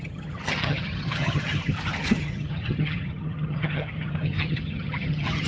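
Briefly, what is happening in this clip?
A boat engine running steadily over water lapping and splashing.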